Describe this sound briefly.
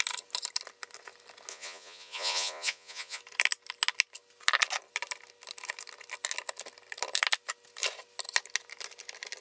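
Screwdriver backing screws out of a plastic inverter case, with the case being handled on a wooden bench: irregular clicks, scrapes and rattles of metal on plastic.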